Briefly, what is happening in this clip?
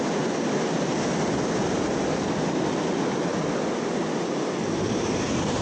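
Rough sea surf washing over rocks, with wind buffeting the microphone.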